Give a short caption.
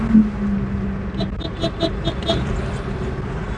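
Road and engine rumble inside a moving car on a highway.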